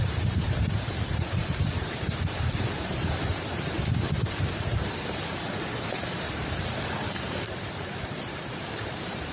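Steady rush of flowing river water, with a few soft low thumps.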